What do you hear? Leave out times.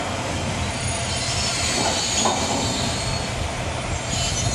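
Empty container flatcars rolling slowly past behind a TGM6D diesel-hydraulic shunting locomotive.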